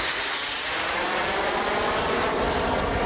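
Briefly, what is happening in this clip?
JetCat P160 turbine of a C-ARF Lightning model jet flying past: a loud, steady rushing jet whine.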